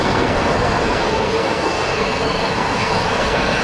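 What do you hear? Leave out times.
Freight cars rolling past close by: the steady, loud rumble and clatter of steel wheels running on the rails as car after car goes by.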